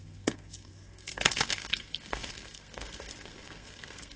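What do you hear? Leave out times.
Hands crushing and crumbling dyed gym chalk pieces and powder: irregular dry crunches and crackles with soft powdery rustling between them, and a few louder crunches scattered through.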